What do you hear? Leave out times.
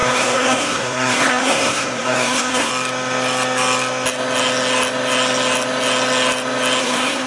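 An electric power tool running steadily against wood: a constant motor hum under rough, scratchy abrading noise.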